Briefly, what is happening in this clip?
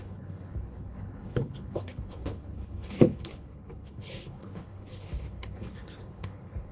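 Scattered light clicks and taps from handling PE plastic rattan strands and the woven basket.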